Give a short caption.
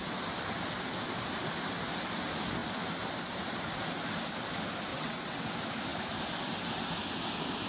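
Waterfall pouring into a rocky plunge pool: a loud, steady, even rush of falling and churning water.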